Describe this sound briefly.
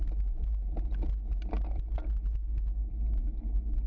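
Riding noise from a handlebar-mounted action camera on a cyclocross bike: a continuous low wind rumble on the microphone with the tyres rolling over gravel and dirt and the bike rattling.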